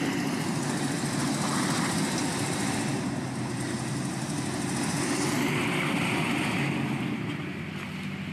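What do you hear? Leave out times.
SUV engine running at low speed as the vehicle crawls over a rocky, muddy trail.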